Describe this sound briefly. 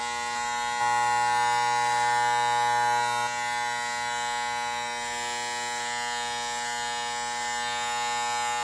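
Corded electric hair clippers with the guards off, buzzing steadily as they cut hair.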